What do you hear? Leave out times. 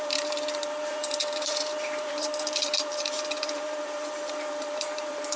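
Scattered light clicks and taps of hands and screws on a 3D printer's thin metal bottom cover, a few at a time, over a faint steady hum.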